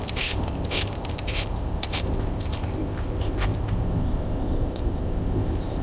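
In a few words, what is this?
ratchet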